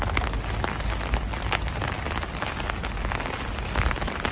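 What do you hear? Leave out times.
Steady rain falling, with many small ticks of individual drops landing throughout.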